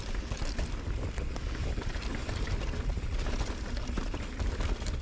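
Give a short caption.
Mountain bike riding fast down a dirt forest trail: wind buffeting the helmet camera's microphone over the steady roll of tyres on dirt, with short rattles and knocks from the bike over bumps.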